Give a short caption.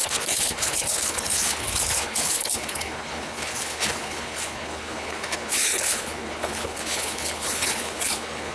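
Jewelry and small plastic bags being handled and packed away.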